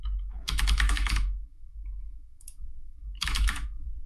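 Computer keyboard keys clacking in three quick bursts of several presses each, over a steady low hum.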